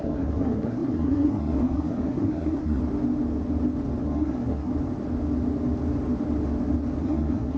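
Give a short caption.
Ship's machinery running.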